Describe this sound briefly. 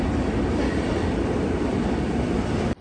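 Train running past at a station platform.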